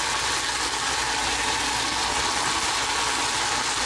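Onion, green capsicum and fried brinjal pieces sizzling in hot oil in a wok as a steady hiss.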